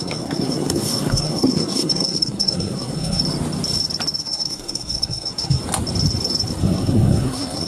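Insects chirring: a steady high-pitched trill that breaks off and starts again every second or so, with a few faint clicks over it.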